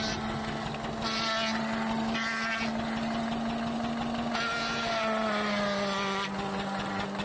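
Belt-driven agave fibre-extraction machine running with a steady machine hum, broken by several harsh scraping bursts as agave leaves are fed into the spinning drum and the pulp is beaten off the fibre. The hum drops slightly in pitch about five seconds in.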